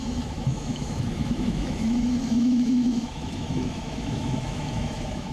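Underwater ambience heard through a camera housing: a steady low rumble with a wavering low tone that glides up and down, held longest a couple of seconds in.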